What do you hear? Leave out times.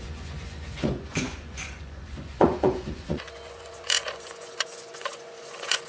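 Cloth rubbing paste wax onto a wooden mirror frame, with soft scratchy strokes and scattered light knocks of hand and cloth against the wood.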